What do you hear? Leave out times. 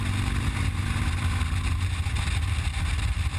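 Cruiser motorcycle running at road speed: a steady engine rumble mixed with rushing wind on the microphone, the engine note shifting slightly a few times.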